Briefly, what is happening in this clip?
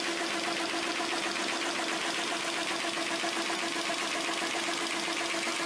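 PS800 pressure sealer running with its shingle feeder, forms being fed through continuously: a loud, steady machine hum under a rapid, even clatter.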